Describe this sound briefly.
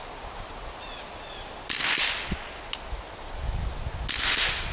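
Ten suppressed .22 LR shots from a Ruger 10/22 short-barreled rifle fitted with a suppressor, each a sharp crack.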